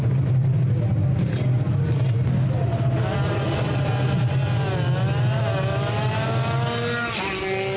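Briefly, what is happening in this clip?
Drag-race motorcycle engines revving hard, over a steady low drone.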